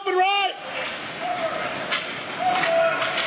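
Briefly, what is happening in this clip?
Ice hockey rink ambience: a steady wash of arena noise with occasional sharp clacks of sticks and puck.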